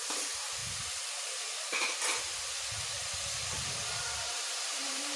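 Sliced ridge gourd and potato frying in oil in an open pressure cooker, a steady soft sizzle. A couple of light metal clicks come from the steel ladle against the pot about half a second and one and a half seconds in.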